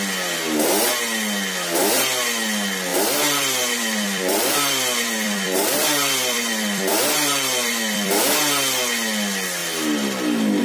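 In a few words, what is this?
motorcycle exhaust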